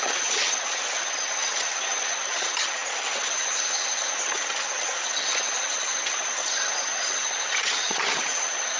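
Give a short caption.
Tropical forest insects: a steady high-pitched drone with shorter chirping calls coming and going over it. Scattered sharp clicks and knocks stand out here and there.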